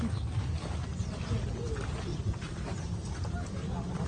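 Footsteps of several people walking on gravel and dirt, with faint voices in the background over a steady low rumble.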